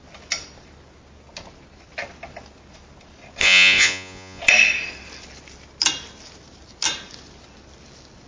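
Steel balls of a Saab 9-3 XWD propeller shaft's constant-velocity joint being pressed one by one into the joint's cage: a series of sharp metal-on-metal clicks roughly a second apart, the two loudest, a little past the middle, ringing briefly.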